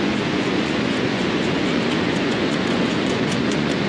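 Steady ocean surf and wind noise, with faint gritty ticks about halfway through as sand is shaken through a perforated metal sand scoop.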